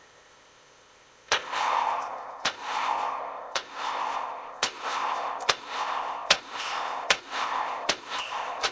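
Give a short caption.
GSG 1911 .22 LR pistol firing.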